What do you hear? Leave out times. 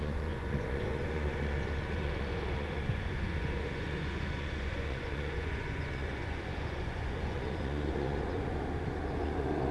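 Jet noise from Airbus A330 airliners climbing out overhead, a steady distant rumble.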